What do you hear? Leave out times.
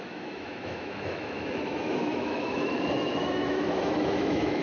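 Subway train pulling out of the platform on the Fukuoka City Subway Airport Line: the traction motors' inverter whine rises steadily in pitch as it accelerates, over the running noise of wheels on rail.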